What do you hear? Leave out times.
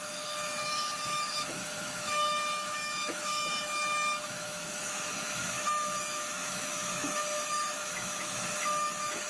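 CNC router spindle whining at a steady high pitch as its carving bit cuts a relief pattern into a wood panel, over a constant hiss of cutting.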